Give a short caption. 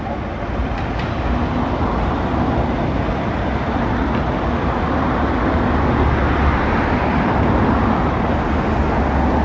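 Heavy diesel trucks idling close by: a steady low engine rumble under a constant wash of noise.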